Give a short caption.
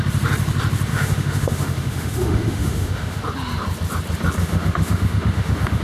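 A German shepherd panting in quick, short breaths, over a low, steady, fast throbbing.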